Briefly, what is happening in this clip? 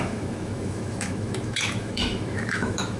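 Kitchen prep sounds: a knife chopping chives on a wooden cutting board.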